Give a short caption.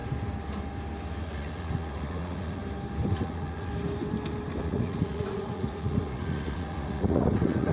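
Hitachi long-reach excavator's diesel engine running steadily while it digs, with sharp knocks and clanks from the bucket and arm.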